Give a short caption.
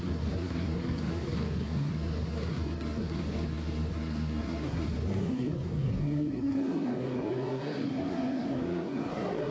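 Ford 347 stroker small-block V8 running on an engine dyno: it idles.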